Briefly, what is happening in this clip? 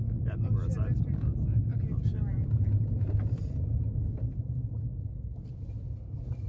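Car driving, heard from inside the cabin.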